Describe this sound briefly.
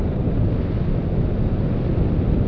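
Airflow buffeting the microphone of a Contour action camera on a paraglider in flight.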